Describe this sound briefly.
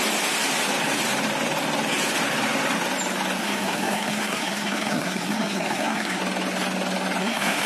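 Diesel engine of a loaded dump truck running while the hydraulic hoist tips the bed, with the rushing hiss of sand sliding and pouring off the raised bed.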